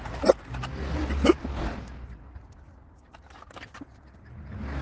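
Clicks, scrapes and two louder snaps, about half a second and one and a half seconds in, from a hand tool working the plastic hose clips and connectors on the N80 evap purge valve in a Mk5 Golf GTI's engine bay.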